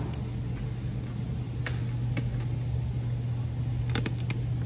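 A steady low hum with a few light clicks, like a tool being handled; the die grinder is not running.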